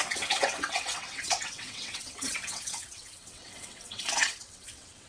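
Water poured from a plastic jug into a stainless steel stockpot already holding liquid, splashing and trickling. The pour thins out after about three seconds, with one short louder splash near the end.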